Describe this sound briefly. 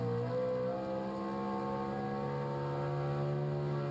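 Modified Chevrolet pickup's engine held at high revs at full throttle, pulling a weight-transfer sled in a truck pull: a loud, steady, high wail.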